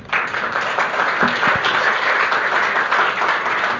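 Audience applauding, beginning suddenly about a third of a second in and stopping near the end.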